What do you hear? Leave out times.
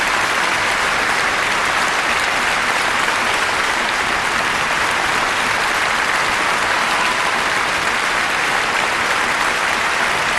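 Concert audience applauding steadily, many hands clapping at once.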